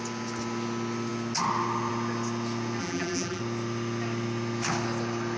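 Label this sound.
hydraulic press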